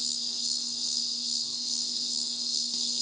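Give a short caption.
Steady high-pitched chorus of insects, likely crickets, trilling with a faint even pulse, over a steady low hum.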